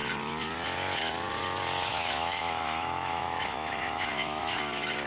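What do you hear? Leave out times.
Brush cutter (grass-cutting machine) engine running while cutting grass, its pitch rising and falling in slow waves as the throttle and load change.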